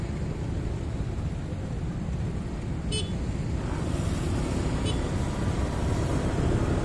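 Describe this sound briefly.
Motorbike traffic at a junction: a steady rumble of idling and passing motorbike engines.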